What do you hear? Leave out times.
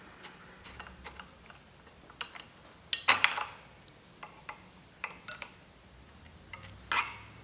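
Socket ratchet clicking as bolts on a motorcycle's front fork are worked loose, with metallic clinks of tool and parts.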